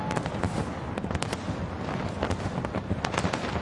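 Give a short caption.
Large aerial fireworks display going off in a dense, continuous barrage.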